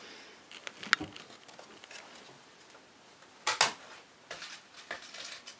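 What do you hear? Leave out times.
Small clicks and rustles from hands handling a crochet hook and yarn.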